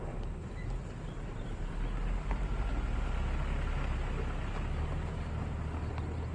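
Diesel engine of a Caterpillar 120H motor grader running steadily at working speed, growing louder about two seconds in, with small motorcycles passing close by.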